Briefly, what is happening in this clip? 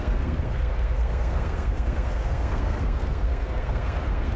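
A loud, steady deep rumble with a rushing noise over it, with no clear rhythm or pitch apart from a faint steady hum.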